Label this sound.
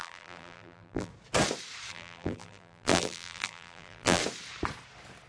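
rifle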